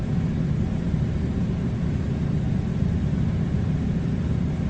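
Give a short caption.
Air conditioning running with a steady, unchanging low rumble.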